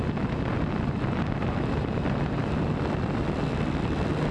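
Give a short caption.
RC airplane in flight, heard from on board: a steady rush of air over the airframe.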